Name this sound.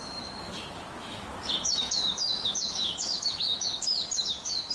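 birds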